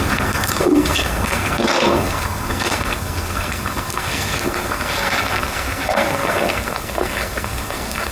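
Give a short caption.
Eating sounds: scattered bites, chewing and soft crunches of fried turkey and curly fries, faint and intermittent.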